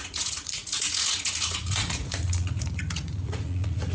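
A hard-candy wrapper crinkling and tearing as the candy is unwrapped by hand, a dense crackle that dies away about two seconds in. A low steady hum follows.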